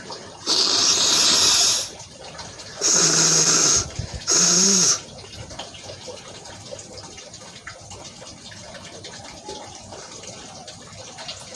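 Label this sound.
nose blowing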